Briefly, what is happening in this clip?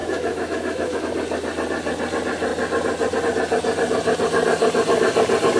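G-scale model train running on garden track.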